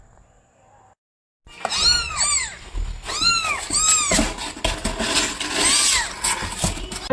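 Young kittens mewing again and again in high cries that rise and fall, several overlapping at times, with scratching and rustling as they clamber about in a cardboard box. The mewing starts about two seconds in.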